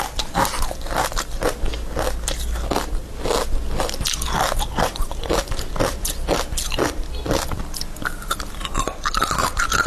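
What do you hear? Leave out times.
Shaved ice coated in matcha powder being bitten and chewed: a dense, continuous run of crisp crunches as the ice breaks between the teeth.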